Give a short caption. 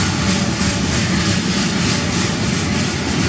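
A freight train passes close by.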